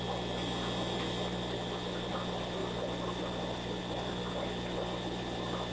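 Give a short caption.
Steady electrical hum with a busy, crackly bubbling in the lower middle range: aquarium air pumps running and air-driven sponge filters bubbling in the tank.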